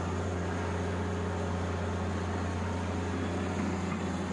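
Diesel engine of a John Deere wheeled excavator running steadily while the machine works, a constant low hum.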